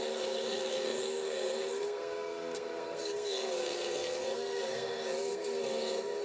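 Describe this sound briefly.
16-inch variable-speed scroll saw running, its fine blade cutting a thin purpleheart wood blank along a paper pattern: a steady motor hum under a rasping cut.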